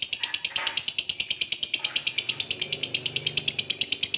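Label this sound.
lovebird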